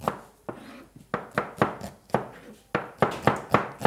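Kitchen knife slicing an onion on a cutting board: quick runs of sharp knife strikes against the board, with a short pause about a second in.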